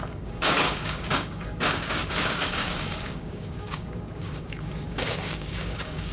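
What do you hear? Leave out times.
Paper napkins crinkling and rustling as they are pulled out and handled, in a series of short crackly bursts.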